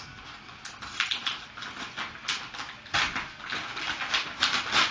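A paper envelope being torn open and handled: a run of crisp paper crackles and rustles, loudest near the end.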